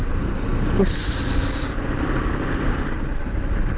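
Motorcycle riding along a rough road, its engine running under heavy wind noise on the microphone. A short hiss, under a second long, comes about a second in.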